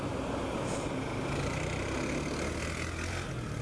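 Motorcycle engine running steadily as the bike rides slowly through traffic, with the engines of city buses close alongside.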